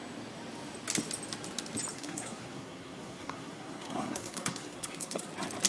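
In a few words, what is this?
dog collar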